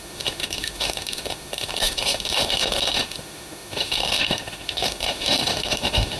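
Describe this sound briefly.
Foil booster-pack wrapper of a Pokémon trading card pack being crinkled and torn open by hand, in several short spells of crackling rustle with pauses between.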